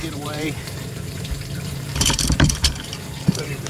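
Clunks and knocks of a bass boat's pedestal seat being lifted and its metal post pulled out of the deck socket, with a cluster of knocks about two and a half seconds in and a single click near the end.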